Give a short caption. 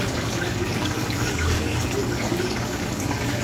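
Air-driven sponge filter bubbling steadily in a small tub pond, with a continuous trickle and splash of water at the surface.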